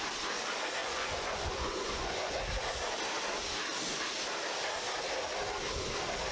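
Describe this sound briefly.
High-pressure water jet from a pressure washer lance spraying against the underside of a car bonnet, pre-rinsing it: a steady hiss of water on sheet metal.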